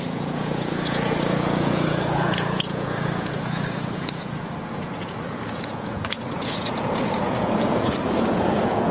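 A motor vehicle's engine humming steadily, giving way to a louder rushing noise in the second half, with two faint clicks.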